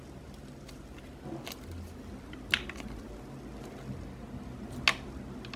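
Hands squeezing and handling a rubber stress ball keychain: scattered sharp clicks and taps, the loudest about three and five seconds in, over a low steady hum.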